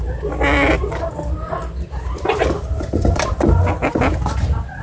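Young chickens clucking while feeding, with one raspy squawk a little under a second in, then short clucks and a cluster of sharp taps from beaks pecking at the floor and dish.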